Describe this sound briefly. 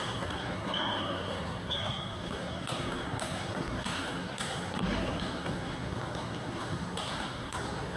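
Table tennis rally.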